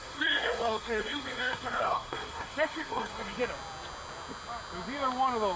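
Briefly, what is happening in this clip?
Players and spectators shouting and calling out across an outdoor ball field.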